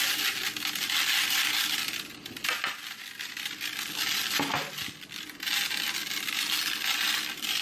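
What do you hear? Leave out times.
Dry minute rice poured from a stainless measuring cup into a buttered metal baking pan: a steady patter of grains striking the metal, with a few sharper knocks.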